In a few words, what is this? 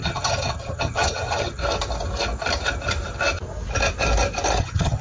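pastry brush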